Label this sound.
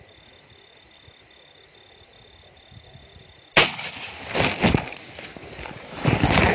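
rustling grass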